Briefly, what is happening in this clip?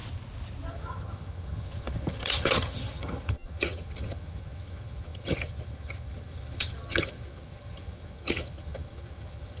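Thick white slime being poked and squeezed by hand, giving sharp clicks and pops as trapped air bursts.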